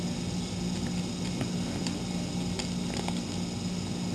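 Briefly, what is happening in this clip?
A domestic cat eating dry kibble from a feeder bowl, with faint scattered crunches over a steady low hum.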